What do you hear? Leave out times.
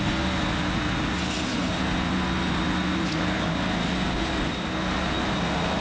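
Tractor diesel engine running steadily under load, driving a Baumalight CP560 four-blade rotary brush cutter through brush and small trees.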